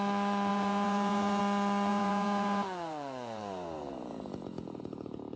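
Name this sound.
chainsaw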